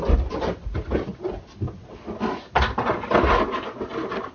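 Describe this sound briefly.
Scattered clicks, knocks and rustles of an item being worked loose from a box.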